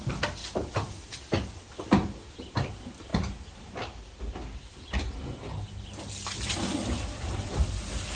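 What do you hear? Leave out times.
A mule rustling and munching straw bedding, with irregular crunches and crackles.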